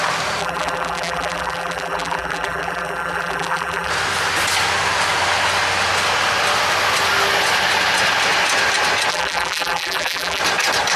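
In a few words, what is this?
tractor engine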